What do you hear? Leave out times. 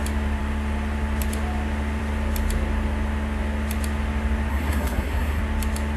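Steady hum and whirr of a computer's cooling fan.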